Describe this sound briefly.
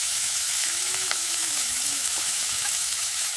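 Sliced onions and green chillies go into smoking-hot oil in an iron karai and start frying with a sudden, loud, steady sizzle.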